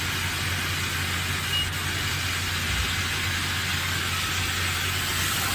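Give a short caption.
Coolant spraying inside a Mazak Variaxis i-300 AWC five-axis machining center while the spindle machines a workpiece: a loud steady hiss over a low machine hum.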